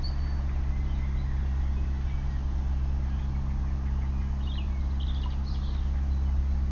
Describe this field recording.
A Narrowboat passes a small beach uncovered by the river. The boat's wash laps the sand then rebounds from the opposite bank. At the end two geese fly overhead together. The mics and recorder are in a rucksack suspended from an umbrella stuck in the sand. MixPre 3 with 2 x Beyer Lavaliers.